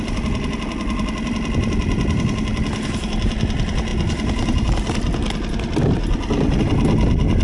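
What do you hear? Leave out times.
Mercury 2.5 hp outboard motor running steadily at idle.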